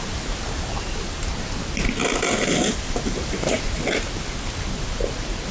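A scalpel blade and gloved fingers work at the clear plastic seal sticker on a phone's cardboard box: about a second of faint crackly scraping, then a few soft clicks, and a sharper click near the end.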